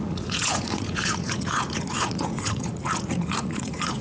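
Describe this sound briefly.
Close-miked crunching and chewing of freshly fried chicken wings with a thin, crisp batter.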